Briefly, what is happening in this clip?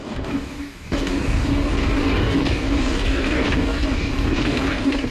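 Mountain bike's rear freehub ratcheting in a steady buzz while coasting on a dirt trail, over the rumble of tyres and wind on the handlebar microphone.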